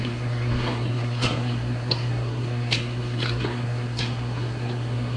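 Close-miked chewing of pizza: soft, scattered wet mouth clicks over a steady low hum.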